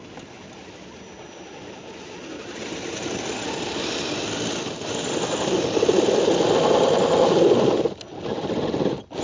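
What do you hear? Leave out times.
RC rock crawler's dual brushed electric motors and geared drivetrain whining.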